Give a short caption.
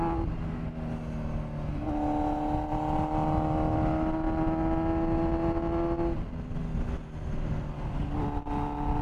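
Kawasaki Z900 inline-four motorcycle engine under way, heard from on the bike: the engine note climbs steadily under throttle and drops back sharply several times, over a low rush of wind and road noise.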